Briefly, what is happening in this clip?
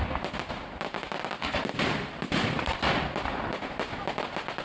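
Fireworks display: dense crackling and popping from spark fountains and aerial shells, coming in several waves that each start suddenly.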